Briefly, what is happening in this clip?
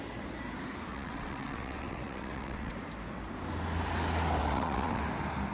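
Street traffic noise.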